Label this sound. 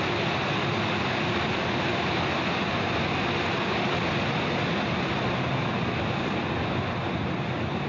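car wash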